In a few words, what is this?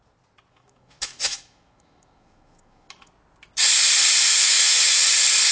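tire air chuck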